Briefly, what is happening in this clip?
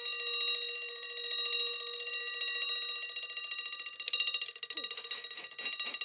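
Westclox Big Ben wind-up alarm clock (1964) ringing its bell alarm continuously. It makes a steady, rapid metallic ring.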